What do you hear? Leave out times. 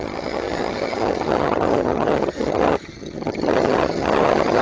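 Suzuki Sepia ZZ 50 cc two-stroke scooter engine revving hard while the rear wheel spins in gravel and dirt. Loud.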